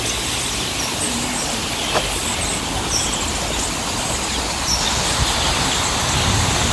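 Outdoor ambience by a lake: a steady low hiss with a small bird chirping briefly every second or two. A low rumble builds near the end.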